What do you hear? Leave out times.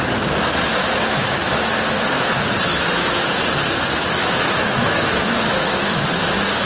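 Several cars circling on the vertical wooden wall of a well-of-death motordrome, their engines and tyres making a loud, steady rush of noise.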